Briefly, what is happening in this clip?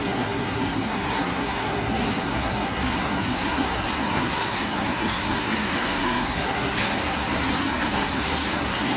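PKP Intercity passenger train pulling out of the station past the platform: a steady rumble of the coaches rolling by, with runs of rapid wheel clicks over the rail joints.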